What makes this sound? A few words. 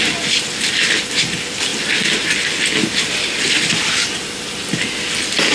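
citrus juicer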